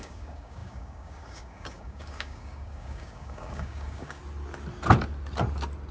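Driver's door of a 2023 Toyota Hilux being unlatched and opened: a sharp latch click about five seconds in, then a second smaller click, after a few faint clicks.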